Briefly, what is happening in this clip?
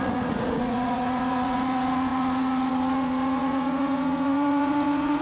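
Legends race car's Yamaha 1250 cc four-cylinder motorcycle engine at full race pace, heard from inside the car.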